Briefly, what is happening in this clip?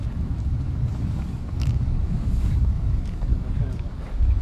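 Wind buffeting the microphone in a steady low rumble, with a few short scuffs and clicks from climbers' footsteps and trekking poles on snowy rock.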